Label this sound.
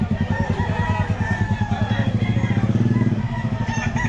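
rooster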